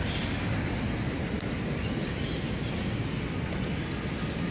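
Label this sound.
outdoor ambience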